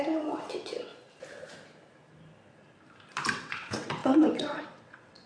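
A girl's quiet speech, then water splashing in a bowl of ice water about three seconds in as she plunges her face in, with her voice mixed in.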